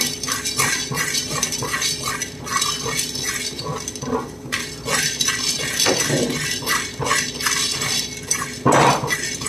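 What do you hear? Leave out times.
A metal spoon or spatula scraping and clinking against a metal cooking vessel in quick, continuous strokes, with a few louder knocks.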